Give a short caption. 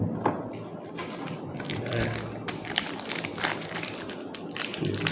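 Handling noise from swapping one cigar for the next.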